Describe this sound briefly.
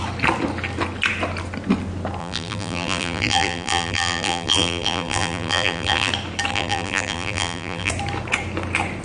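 A man eating braised noodles from a porcelain bowl: loud slurps of noodles and chewing, with chopsticks clicking against the bowl.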